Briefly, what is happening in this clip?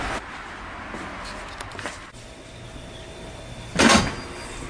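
Kitchen prep sounds: scattered taps and clicks as an eggshell is cracked and peeled over a cloth.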